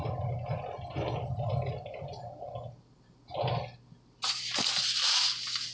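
A plastic piping bag filled with buttercream crinkling and rustling as it is squeezed and handled. The rustle is loudest for the last second and a half, with a brief rustle just before it.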